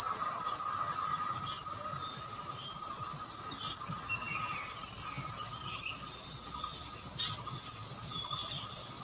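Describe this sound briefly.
A steady, high insect chorus.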